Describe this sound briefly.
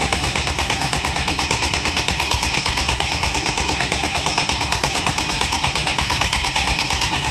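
Single-cylinder diesel engine of a small portable water well drilling rig running steadily, a rapid, even chugging knock, with drilling mud circulating.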